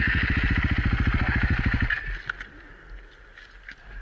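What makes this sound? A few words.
motorcycle engine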